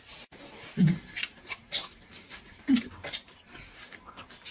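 Mouth sounds of eating at the table: faint chewing and lip-smacking clicks, with two short grunts about a second and three seconds in.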